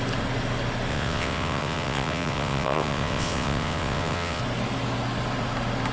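A steady low hum with a few light clicks of a small hex screwdriver and screws against the drone's plastic body, one about three seconds in and several near the end.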